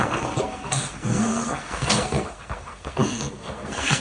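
A Labrador retriever and a pug play-fighting, the Lab mouthing the pug's face: short, irregular dog growls and breathing sounds, with a brief low steady note about one and a half seconds in.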